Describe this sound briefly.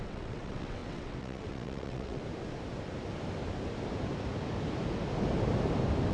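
Ocean surf breaking over rocks and washing up the beach.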